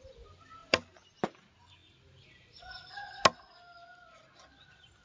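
A curved billhook knife chopping country-chicken pieces on a wooden log: three sharp chops, the loudest about three seconds in. A rooster crows in the background during the second half.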